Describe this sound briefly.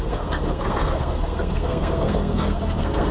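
Inside the cab of a 1997 Volkswagen Saveiro pickup on a dirt road: the engine runs steadily under a low road rumble while towing a loaded livestock trailer.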